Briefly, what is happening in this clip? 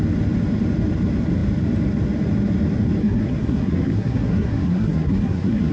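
Cabin noise of a Boeing 737-800 taxiing, heard from inside over the wing: a steady rumble from its CFM56-7B engines at taxi power.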